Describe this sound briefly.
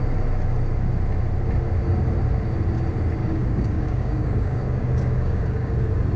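Cockpit noise of a Beechcraft Premier 1A's twin Williams FJ44 turbofans and airflow during landing, with engine whine slowly falling in pitch as the power comes back.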